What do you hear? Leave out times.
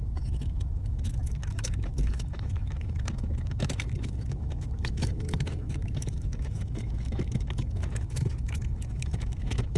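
Irregular light clicks and clinks of a golf cart motor's brush holder, carbon brushes and brush springs being handled and seated into the motor's end housing, over a steady low hum.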